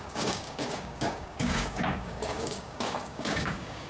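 A shed door being shut: a string of irregular knocks and clunks.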